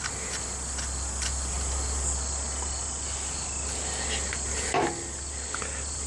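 Light clicks and taps of a motorcycle rear brake caliper and its bolt being handled by hand, with one sharper knock about four and a half seconds in. Underneath is a steady high-pitched drone and a low hum.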